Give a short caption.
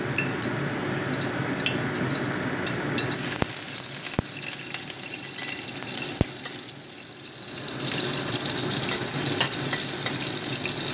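Hot oil sizzling in a steel wok as garlic and cubes of dry tofu fry.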